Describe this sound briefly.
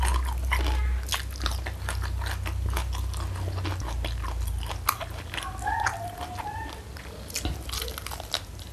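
Close-miked crunchy biting and chewing of raw greens and crispy fried mushroom with sambal, sharp crunches coming one after another.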